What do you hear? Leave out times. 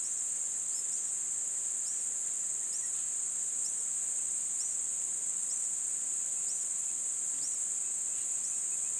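Steady high-pitched drone of insects.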